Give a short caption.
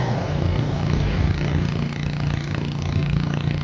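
Farm tractor engine running hard as it pulls the weight sled in a stock tractor pull.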